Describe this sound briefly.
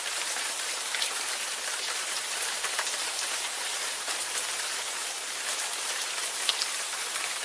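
Steady rain: an even hiss with scattered sharper drop ticks.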